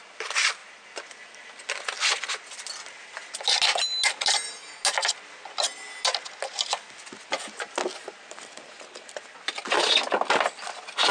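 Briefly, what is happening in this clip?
Handling a plywood drywall toolbox.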